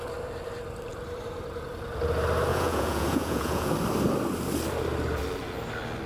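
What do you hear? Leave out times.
Motorcycle engine running steadily on a gravel trail.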